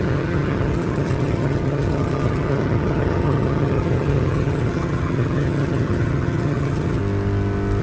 E-on coal burning powerstation, Maasvlakte - Transformers at E-ON power station
Telinga Parabolic microphone recording of electricity transformers.
Recording made for the film "Hoe luidt het land" by Stella van Voorst van Beest.